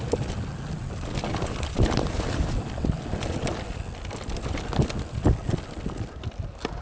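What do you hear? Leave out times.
Mountain bike riding over rough trail, with tyres rumbling and the bike rattling.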